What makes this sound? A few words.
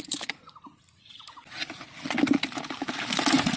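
fish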